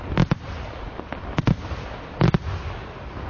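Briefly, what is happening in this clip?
Aerial firework shells bursting in a continuous display.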